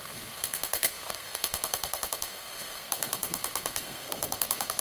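Four quick runs of sharp, evenly spaced clicks, about twelve a second, each run lasting under a second, with short pauses between.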